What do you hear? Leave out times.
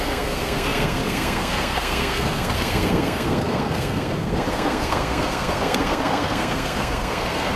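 Strong wind buffeting the microphone over choppy water, a loud, steady rush with waves splashing underneath.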